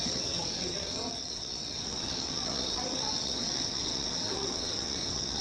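A steady, high-pitched insect chorus, cricket-like chirring, with faint voices in the background.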